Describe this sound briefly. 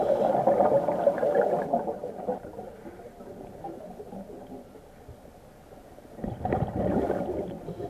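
Underwater bubbling and gurgling of gas escaping from a diver's IDA-59M rebreather outfit, heard through an underwater camera.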